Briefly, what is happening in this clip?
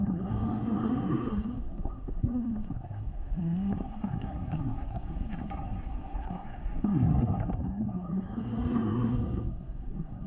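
Scuba diver breathing through a regulator underwater.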